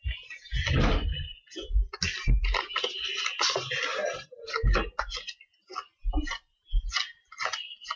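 Playing cards handled and dealt onto a wooden tabletop: a dense run of papery snaps and taps in the first half, then separate taps as single cards land.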